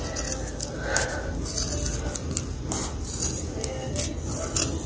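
Pinking shears cutting through the edge of a leather strip: faint, repeated snips about twice a second.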